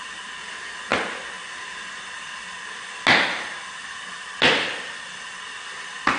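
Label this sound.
knock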